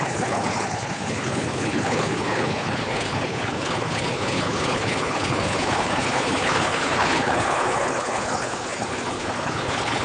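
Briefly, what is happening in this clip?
A line of vintage and classic tractors, among them a grey Ferguson and a blue Ford, driving past one after another with their engines running steadily; the sound swells as each one comes close and eases as it goes by.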